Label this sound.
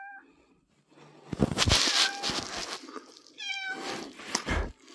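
cat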